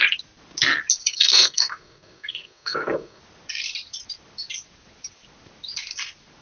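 A few short clicks and rustles of something being handled, the loudest about one and a half seconds in, then near silence.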